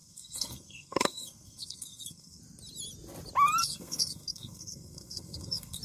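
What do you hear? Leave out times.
Common myna nestlings begging with a dense stream of short, high-pitched cheeps as an adult myna feeds them in the nest box.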